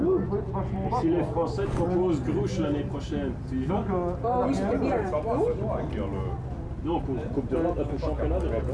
Mont-Saint-Guibert, Belgique - Soapbox race
A soapbox race. This is the departure lane of this race. Gravity racer are slowly beginning to drive.
Mont-Saint-Guibert, Belgium, 13 September 2015